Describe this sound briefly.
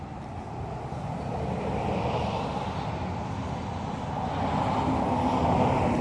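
Passing road traffic.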